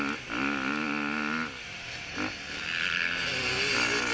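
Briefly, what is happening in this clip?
Motocross bike engine heard from on board, revving up and easing off again and again as the rider works the throttle and gears over the track.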